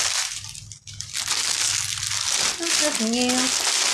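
Plastic bags and plastic-wrapped clothing crinkling as they are handled, in two spells of rustling with a short lull about a second in and a sharp click a little past halfway.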